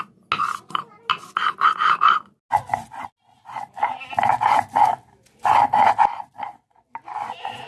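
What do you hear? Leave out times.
Shil-nora grinding stone: the hand stone rubbed rapidly back and forth over the wet stone slab, crushing soaked coriander, cumin, black pepper and ginger into a paste.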